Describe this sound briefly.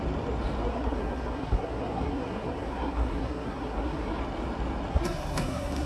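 Steady low mechanical rumble of kitchen background noise.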